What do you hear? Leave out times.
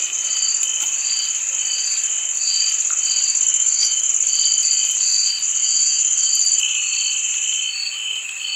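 Night chorus of crickets and other insects.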